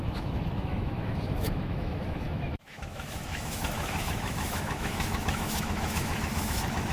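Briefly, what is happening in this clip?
Outdoor river ambience.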